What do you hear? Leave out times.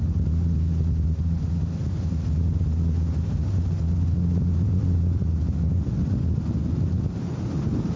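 Robinson R22 helicopter in cruising flight, its rotor and four-cylinder Lycoming piston engine making a steady low drone as heard on board, with wind rush.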